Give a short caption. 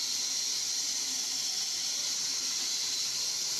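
Large vertical band saw ripping a log lengthwise: a steady high-pitched whine and hiss of the blade cutting through the wood.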